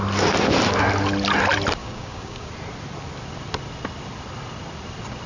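Water splashing and sloshing as a Labrador retriever swims in with a retrieved duck. It cuts off abruptly about one and a half seconds in, leaving a faint background with a couple of small ticks.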